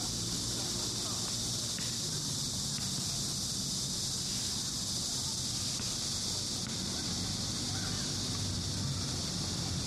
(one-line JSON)
{"title": "玫瑰公園, Banqiao Dist., New Taipei City - walking in the Park", "date": "2011-06-22 17:33:00", "description": "walking in the Park, Children Playground, Basketball court\nSony Hi-MD MZ-RH1 +Sony ECM-MS907", "latitude": "25.02", "longitude": "121.46", "altitude": "14", "timezone": "Asia/Taipei"}